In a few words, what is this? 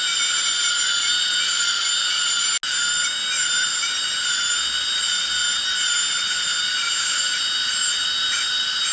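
dental drill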